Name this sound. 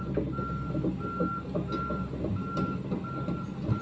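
backup alarm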